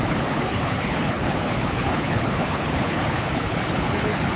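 Water pouring through a dam's open spillway gates and tumbling over the weir below: a loud, steady rush of water.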